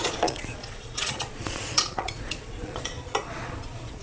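Metal spatula stirring a watery meat curry in a metal cooking pot, with scattered clinks and scrapes of the spatula against the pot.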